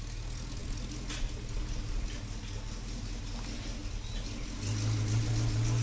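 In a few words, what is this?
car engine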